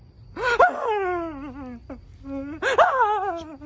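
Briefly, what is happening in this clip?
A man crying in exaggerated wails.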